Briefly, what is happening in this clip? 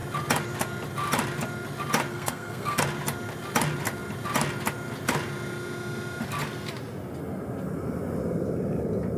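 Forging press running with a steady motor hum while a hot billet is pressed.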